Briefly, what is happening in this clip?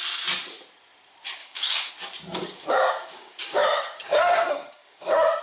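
A cordless 18-volt Snap-on drill is run in several short bursts, its motor whining up to speed and stopping each time. In between, a large dog barks repeatedly in quick, excited barks at the drill.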